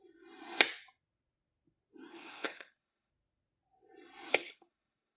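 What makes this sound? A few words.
kinetic sand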